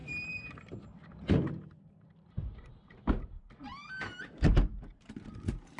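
A short beep, then a run of thuds and clunks: a house front door being pulled shut, squeaking just before it closes with a loud thud about four and a half seconds in. Keys then clink against the doorknob lock near the end.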